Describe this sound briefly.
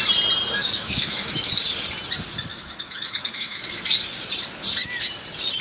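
Many small caged birds chirping and twittering continuously in an aviary, a dense chorus of short, high calls.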